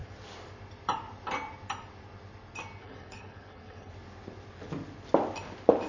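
Tableware being set down on a wooden restaurant table: a scatter of light clinks and knocks of glass and plates, with two louder knocks near the end.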